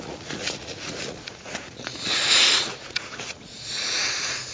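Air hissing out through the open valve of a Blackwolf Hexatherm self-inflating mattress as the rolled-up mat is pressed down to squeeze out the last of its air: two hisses, one about two seconds in and a longer one near four seconds.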